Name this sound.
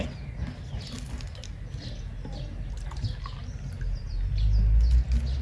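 plastic bottle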